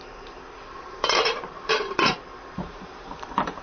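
A kitchen utensil clattering against the stoneware pot of a Crock-Pot slow cooker during stirring: three loud knocks in quick succession, then two lighter ones as the glass lid goes back on.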